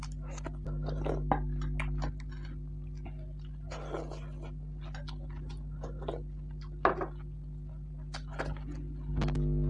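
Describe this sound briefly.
Close-miked eating sounds from a person chewing, with scattered mouth clicks and smacks, over a steady low hum.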